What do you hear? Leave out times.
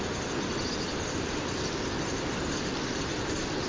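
Steady, loud roar of river water pouring over a low-head dam spillway.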